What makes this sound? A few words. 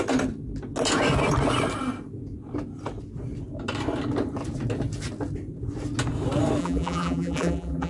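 lawnmower engine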